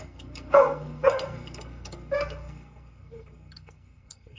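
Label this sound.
dog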